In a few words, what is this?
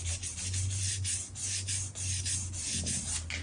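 sanding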